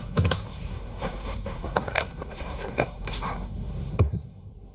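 Garlic salt shaker being shaken and tapped over a salmon fillet: irregular light taps and rattles, with a louder knock about four seconds in.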